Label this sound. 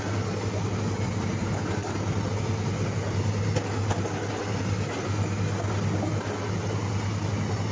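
track-laying machine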